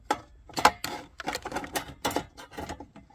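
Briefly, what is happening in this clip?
Flathead screwdriver working the tabs of a metal radio mounting sleeve in a plastic dash kit, locking the sleeve so it can't move. A run of irregular clicks and taps, with a few louder ones spread through.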